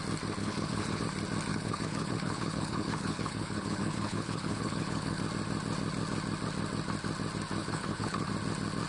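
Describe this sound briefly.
Honda VFR Interceptor's V4 engine idling steadily in gear on its stand, turning the rear wheel and chain.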